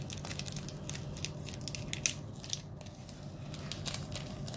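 Plastic seasoning sachet from an instant noodle bowl being torn open and crinkled by hand: a run of short, irregular crackles.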